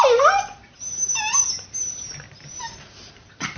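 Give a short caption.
Border collie whining and yipping in several short high-pitched calls while play-fighting with a cat.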